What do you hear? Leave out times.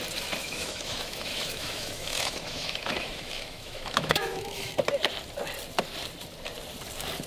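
Mountain bikes riding down a rough forest trail: tyres crunching and scraping over dirt, roots and twigs, with rattling clicks from the bikes.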